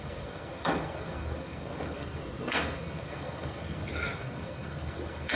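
A metal spatula knocking three times against a metal kadhai while turning besan dumplings frying in oil, each knock sharp with a short ring, the last two the loudest. A faint steady hiss of frying oil lies underneath.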